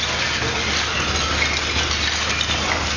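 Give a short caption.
Excavator bucket tearing into a brick wall, with bricks and rubble falling in a dense clatter of knocks and clinks. The excavator's engine runs steadily underneath.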